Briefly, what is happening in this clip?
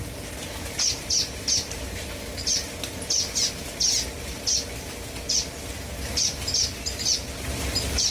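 Small birds chirping in short, high, repeated notes over a steady hiss of rain falling on foliage.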